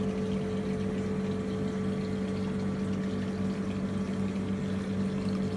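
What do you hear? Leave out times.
Reef aquarium pumps humming steadily, with the hiss of moving water.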